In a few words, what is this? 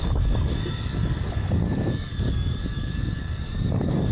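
outboard motor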